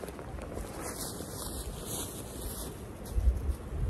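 Footsteps and rustling in dry grass and fallen leaves, with a few soft low thuds about three and a half seconds in.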